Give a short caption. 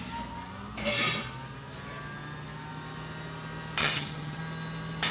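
Electric centrifugal juicer's motor running with a steady hum and whine.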